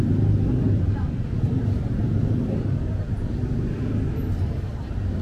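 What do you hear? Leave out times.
City street ambience: a steady low rumble of vehicle traffic with indistinct voices of people around.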